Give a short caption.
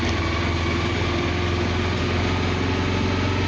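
A vehicle engine running steadily.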